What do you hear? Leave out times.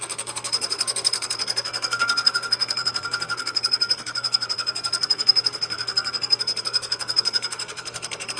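Milling machine with a boring head cutting the inside radius of an aluminium frame.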